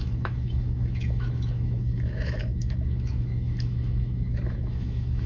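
Steady low hum, with faint scattered clicks and soft plastic handling noises from a squeeze wash bottle being used to rinse a probe.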